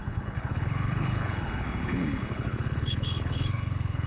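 Yamaha sport bike's engine running as the bike pulls away and rides on, its low, even exhaust pulses growing louder about a second in. Three short high beeps sound a little after three seconds.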